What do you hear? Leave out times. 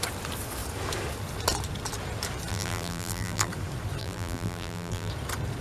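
Fishing rod and reel handled through a cast of a float rig: faint, scattered clicks and ticks.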